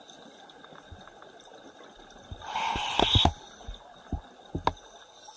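Scuba diver's regulator exhaling underwater: a burst of bubbles gurgling out a little before halfway, followed by a few separate bubble pops trailing off.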